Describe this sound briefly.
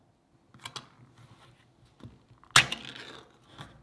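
Close-up kitchen handling sounds: a scattered run of brief, separate taps and scrapes as flatbreads are handled in a frying pan and on a plate.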